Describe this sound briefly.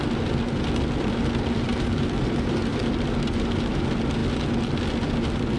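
Heavy rain pelting a car's windshield and roof, heard from inside the car, over a steady engine hum.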